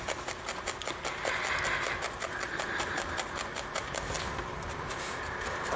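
Felting needle stabbing repeatedly into a ball of wool roving: quick soft pokes at about five a second, becoming fainter after about four seconds.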